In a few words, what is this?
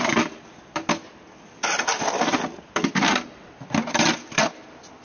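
snow shovel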